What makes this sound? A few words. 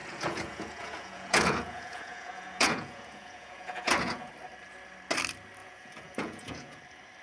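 log splitter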